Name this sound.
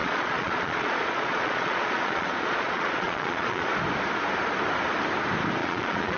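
rain and train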